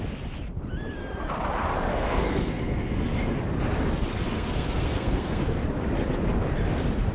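Strong airflow buffeting the microphone of a camera on a paraglider in flight: a steady low rushing. A faint high whistle comes through briefly twice, about one and three seconds in.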